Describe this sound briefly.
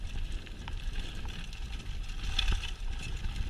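Mountain bike ridden fast down a dirt and rock trail, heard close up from the bike: a continuous low rumble of wind and tyres on the ground, with sharp rattles and knocks as the bike hits bumps and stones.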